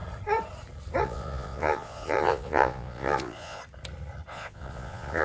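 Kangal shepherd dogs barking at each other, the two not getting along. Barks come in short runs about half a second apart, with a pause of nearly two seconds past the middle.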